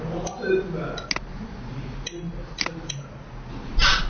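Computer mouse clicking: about six sharp, short clicks at irregular intervals, two of them in quick succession like a double-click.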